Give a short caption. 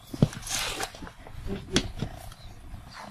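Plastic bucket lid being pried up at its edge with a metal tool, giving irregular creaks, clicks and scraping knocks.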